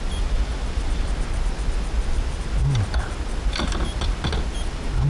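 Steady low rumble of wind and water on the action camera's microphone, with a quick cluster of small sharp clicks and knocks about two and a half to four and a half seconds in, while a tiger muskie is released over the side of the kayak.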